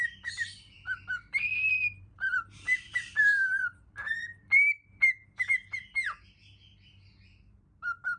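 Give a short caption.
A cockatiel sings a run of short, clear whistled notes that rise and fall in pitch, in phrases broken by a few brief pauses.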